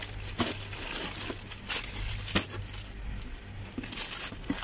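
Clear plastic packaging bags crinkling and rustling as they are handled, with irregular sharp crackles.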